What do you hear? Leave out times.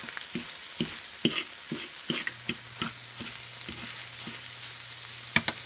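Egg and chorizo sizzling in a nonstick frying pan as a spatula stirs and scrapes it.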